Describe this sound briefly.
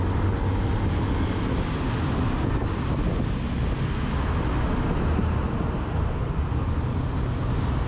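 A Motolux MTX 125 motorcycle's small engine running at steady road speed, a low hum that shifts in pitch now and then.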